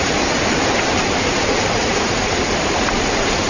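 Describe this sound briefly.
River water flowing, a steady rushing sound.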